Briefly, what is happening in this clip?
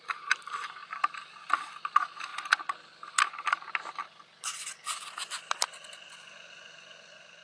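Log dragged behind a tractor over leaf-covered ground.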